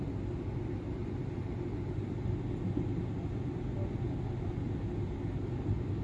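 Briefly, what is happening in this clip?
Steady airliner cabin noise after landing: a constant low hum with a rush of air, unchanging throughout.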